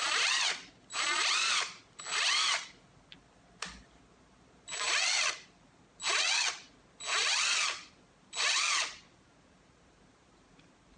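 DeWALT DCF880 18 V cordless 1/2-inch impact wrench spinning with no load in seven short trigger pulls, three and then four after a pause. Each is a whine that rises and falls as the motor spins up and winds down. A single sharp click falls between the two groups.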